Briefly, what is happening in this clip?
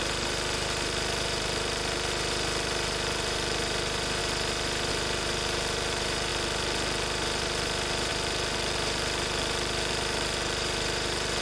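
Lister Petter AD1 single-cylinder air-cooled diesel engine of a 5 kVA generator set, running steadily at its governed 3000 rpm.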